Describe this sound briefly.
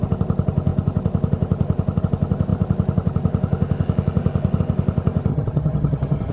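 Yamaha SR400 single-cylinder engine through a Goods tapered cone slip-on muffler, running steadily at low revs.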